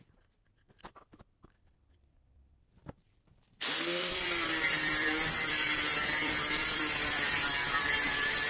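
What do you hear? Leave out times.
Scattered faint clicks and knocks of metal parts and tools being handled on a workbench.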